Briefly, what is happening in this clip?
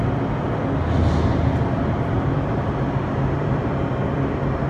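Car engine idling with a steady low drone.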